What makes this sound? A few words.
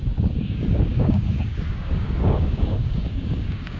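wind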